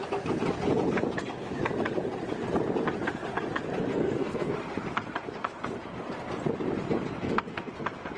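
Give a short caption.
Two 15-inch-gauge miniature steam locomotives working a train past at close range, their exhaust chuffing.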